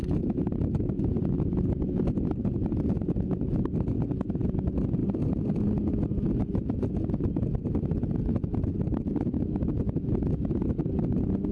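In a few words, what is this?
motorcycle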